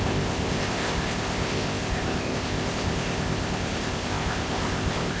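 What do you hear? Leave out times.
Sternwheeler paddleboat's engine running steadily underway, a low drone under a constant rushing hiss.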